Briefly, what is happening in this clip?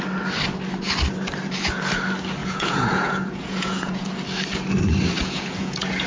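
A hand carving gouge slicing chips out of a block of wood: a series of short, separate cutting strokes, with a steady low hum underneath.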